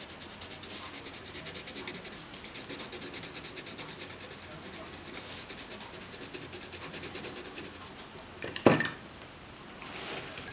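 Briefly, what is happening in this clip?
Coloured pencil scratching on paper in quick back-and-forth shading strokes.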